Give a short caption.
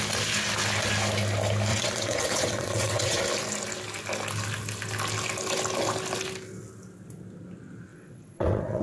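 Hot calf-tail broth poured in a steady stream from a pot into a plastic colander over a bowl, splashing as the colander fills; the broth is being strained to lift out the meat.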